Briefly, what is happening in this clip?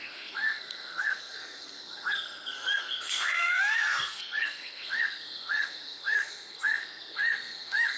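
Tropical forest birdsong.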